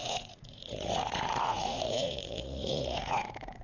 Sound effects > Animals
vocal zombie growl 2